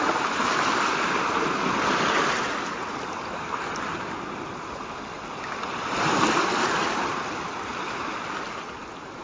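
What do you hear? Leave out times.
Sea waves breaking on the shore.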